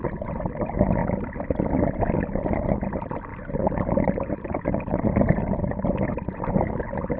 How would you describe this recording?
In this underground mine called Flora tunnel, water is becoming crazy. In a channel, water drains with a curious dentist sound ! Fascinating but also quite... scary !